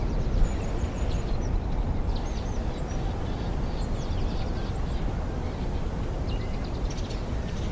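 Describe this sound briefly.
Steady low wind rumble with scattered bird chirps and calls.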